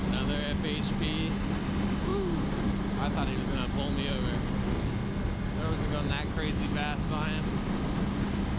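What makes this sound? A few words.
motorcycle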